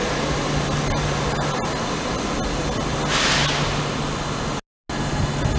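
Passenger train coaches rolling away along the track: a steady rumble with a low hum that slowly fades, and a short hiss a little past halfway. Near the end the sound cuts out for a moment and comes back as station background noise.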